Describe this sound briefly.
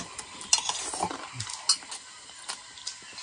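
Scattered light clinks and scrapes of cutlery against plates during a meal of fried noodles.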